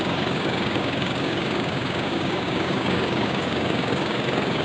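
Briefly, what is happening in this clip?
Belt-driven corn sheller running steadily while ears of corn are fed through it: a loud, dense, unbroken machine noise.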